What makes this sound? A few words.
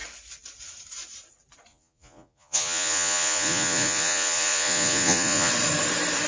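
hand mixer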